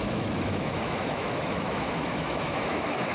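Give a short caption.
A mountain stream rushing and splashing over boulders, a steady water noise.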